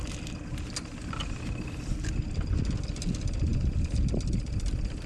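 Wind buffeting the microphone: an uneven, gusting low rumble, louder in the second half, with a few faint clicks.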